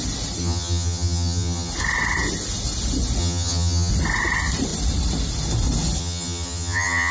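A frog calling four times, short calls about every two and a half seconds, over a steady high-pitched hiss.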